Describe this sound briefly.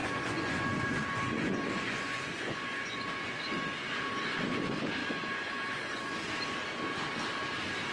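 Double-stack intermodal freight train rolling past: a steady rumble of loaded well cars.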